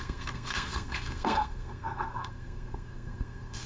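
Hands handling a cycling helmet and a pair of sunglasses: light plastic taps and clicks, with one sharper click about one and a half seconds in. A soft scrape follows, then a brief rustle near the end.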